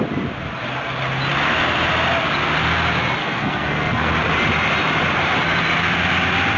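Fire engine's diesel engine running as the truck drives past close by, growing louder about one and a half seconds in and staying loud.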